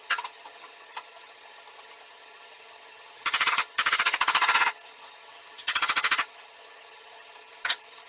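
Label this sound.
drill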